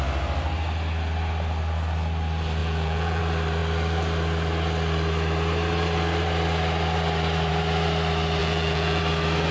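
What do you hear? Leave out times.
Bobcat 773 skid steer loader's engine running steadily.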